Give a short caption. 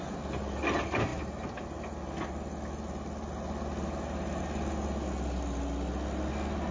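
Caterpillar hydraulic excavator's diesel engine running steadily under load as it digs and swings soil into a dump truck.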